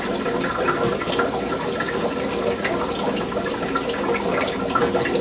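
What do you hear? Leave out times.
Steady sound of running, bubbling water, with frequent small clicks and splashes throughout.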